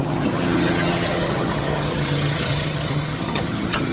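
An engine running steadily, with a few sharp clicks near the end.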